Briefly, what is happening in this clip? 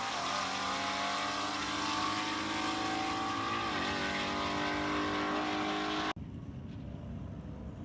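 Street cars accelerating hard down a drag strip in roll races, their engine notes climbing in pitch again and again as they pull through the gears.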